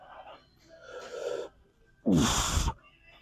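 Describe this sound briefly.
A man's forceful, grunting exhales of effort during a set of a kneeling lat exercise.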